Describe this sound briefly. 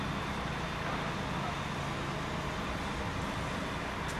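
Alstom Coradia Lint 54 diesel railcar standing at the platform with its diesel engines idling: a steady, even hum.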